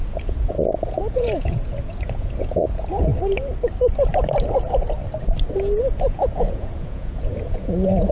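A person's voice heard muffled and low through the water of a swimming pool by an underwater microphone, with gurgling water and sharp clicks as a golden retriever puppy paddles beside it.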